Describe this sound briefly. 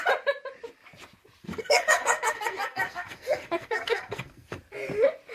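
People laughing hard in three long fits.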